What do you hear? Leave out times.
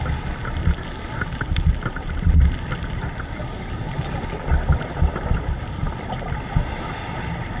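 Muffled underwater sound through a dive camera's housing.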